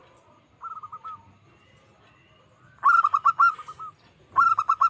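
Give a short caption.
Zebra dove (perkutut) cooing.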